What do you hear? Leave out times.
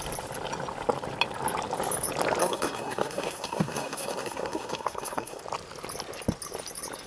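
Fish curry bubbling at a boil in a large metal pot, a steady simmering hiss with a few light knocks.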